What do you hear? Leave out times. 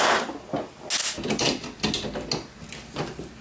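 Irregular clicks, knocks and clatters of hard 3D-printed plastic parts and metal hand tools being handled while robot leg modules are taken apart on a workbench, with a few louder knocks among them.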